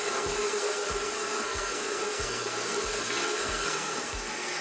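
Horizontal metal-cutting band saw cutting through a steel bar: a steady hiss of the blade in the cut over a constant hum.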